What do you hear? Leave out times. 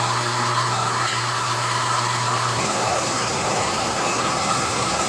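Milling machine running, its spinning indexable face mill skimming one side flat on a short aluminium round held in the vise.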